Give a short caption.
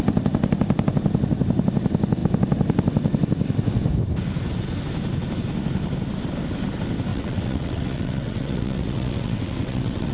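CH-47 Chinook tandem-rotor helicopter running, with a fast rotor chop and a steady high turbine whine.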